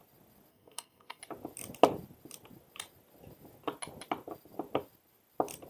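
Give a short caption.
Hand screwdriver driving a metal roofing screw into a solar-panel mini rail: a run of sharp clicks in small clusters as the handle is turned.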